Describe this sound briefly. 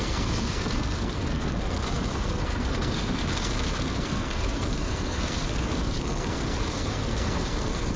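Wind rushing over the microphone of a rider's camera on a mountain bike at speed, mixed with the rolling noise of the tyres on the trail.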